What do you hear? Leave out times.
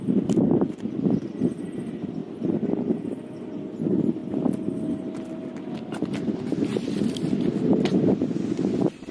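Footsteps and rustling in dry, matted grass and brush, with a few light knocks, as bent metal conduit hoops are handled and pushed into the ground.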